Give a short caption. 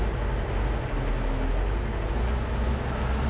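Heavy diesel dump truck engine running steadily, its sound changing abruptly at a few cuts between clips.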